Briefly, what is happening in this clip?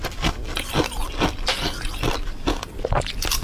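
Hard ice being bitten and chewed: pieces of a thick frozen ice-ball shell cracking and crunching between the teeth in quick, dense crunches. A few times there is a longer spell of hissing crackle as the frosty crystal layer crumbles.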